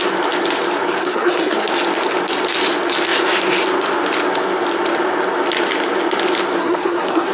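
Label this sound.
foil packet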